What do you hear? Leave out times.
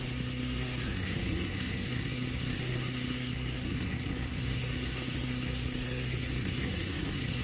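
A small engine running steadily, a constant drone with a low hum and an even hiss over it.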